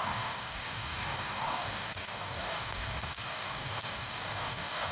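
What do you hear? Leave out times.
Screwdriver tip clicking against the screws and breaker plate inside an open distributor on a MerCruiser 3.0L engine.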